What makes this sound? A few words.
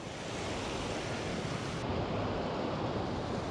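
stream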